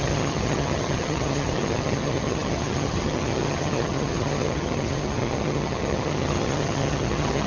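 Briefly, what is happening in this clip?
Ocean surf breaking against a rocky shore: a steady rushing wash that swells and eases slowly.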